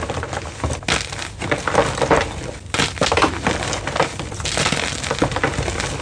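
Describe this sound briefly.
Blocks of gym chalk being crushed, a dense run of dry, crumbly crunches one after another, broken by a couple of abrupt short gaps.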